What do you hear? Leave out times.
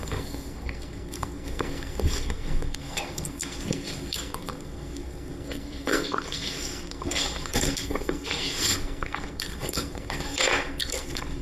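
Close-miked chewing and mouth sounds of someone eating soft food from a spoon, with scattered sharp clicks of the spoon scraping and tapping a plastic container.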